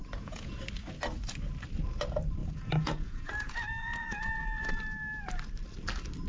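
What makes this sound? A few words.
pouring water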